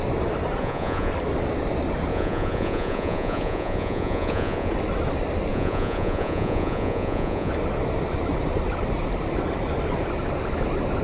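Turbulent water churning through a dam spillway: a steady rushing noise.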